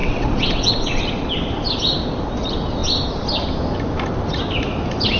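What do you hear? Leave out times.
Many birds chirping and calling without a break, a dense chorus of short high chirps. A few sharp knocks stand out.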